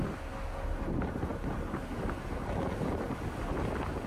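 Strong wind buffeting the microphone on a ferry's open deck in rough seas, with the rush of white water along the hull beneath it.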